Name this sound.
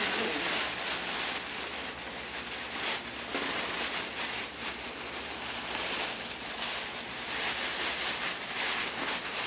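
play tunnel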